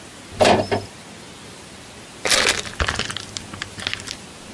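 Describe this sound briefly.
Crinkling and tearing of a small plastic wrapper being opened by hand, in short bursts of crackle, after two sharp knocks.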